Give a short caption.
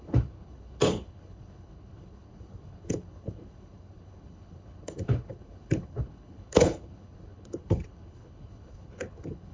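Scattered, irregular clicks and ticks of a lock pick and tension tool working the pins of a Winkhaus five-pin brass euro cylinder fitted with spool driver pins.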